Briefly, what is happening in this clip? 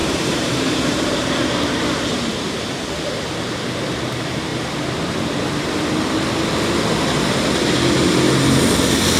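Steady hiss of heavy rain on a wet road. The engine of an approaching bus.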